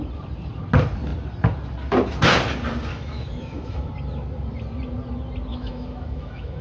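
A volleyball being hit by hand: four sharp smacks in quick succession between about a half and two seconds in, the last with a brief ring after it.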